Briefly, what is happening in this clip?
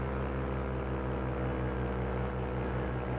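Paramotor engine and propeller running steadily in flight.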